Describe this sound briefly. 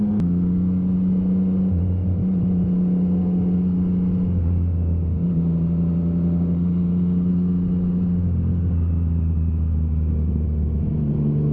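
Yamaha XSR900's three-cylinder engine under way, heard from the rider's seat.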